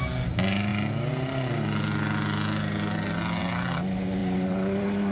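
Off-road 4x4 race vehicle's engine running hard at high revs. The pitch climbs and falls once about a second in, then holds steady.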